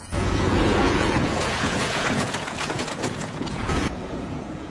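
A sudden loud crash, followed by about three and a half seconds of crackling and snapping, like something breaking apart, dying down near four seconds.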